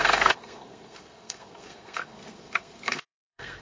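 Yanmar 4LH four-cylinder marine diesel running steadily for about half a second, then cutting off abruptly. After that there is only faint low background noise with a few light clicks, and a short moment of total silence near the end.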